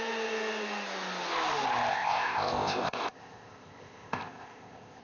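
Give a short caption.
Rally car at full speed on a gravel stage, its engine running hard with tyres skidding as it slides through a bend.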